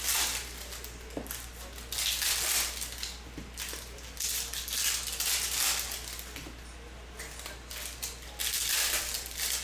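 Foil wrapper of a Panini Prizm football hobby pack crinkling in the hands and being torn open, in a string of short crinkly bursts over a low steady hum.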